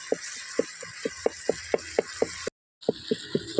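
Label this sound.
frying pan sizzle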